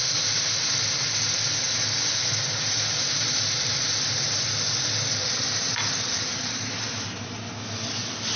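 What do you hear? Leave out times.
Milk poured into a hot pan of semolina roasted in ghee, sizzling and hissing loudly as it hits.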